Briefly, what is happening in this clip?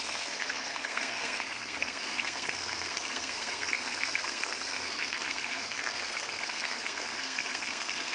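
Steady hiss of a pot of mung dal with rohu fish head and potatoes cooking on the stove, with a couple of brief knocks of the spatula against the pot.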